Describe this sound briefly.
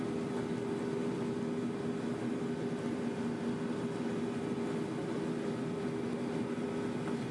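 Jet airliner's underwing engines at takeoff thrust, heard from inside the cabin over the wing as the plane lifts off and climbs: a steady, loud rush with several low steady hum tones that does not change.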